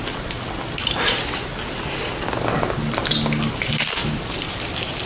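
A bite into a crisp, home-fried taco shell, one sharp crunch about four seconds in. Faint chewing comes before it.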